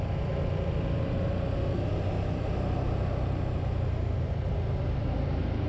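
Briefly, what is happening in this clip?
KTM 1290 R's V-twin engine running under way at road speed, its pitch repeatedly rising and falling as the throttle is opened and closed through the bends.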